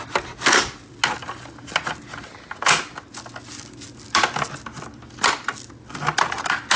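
Plastic handling noises from a Hoover Elite upright vacuum's flexible hose being fitted back onto the machine and clipped into its hose holder, with the motor off: about eight irregular clicks and knocks with some rubbing between them.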